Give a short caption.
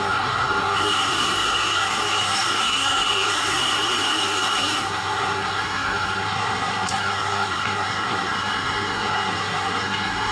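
A valve refacing machine runs steadily with a motor hum and whine while a valve face is ground.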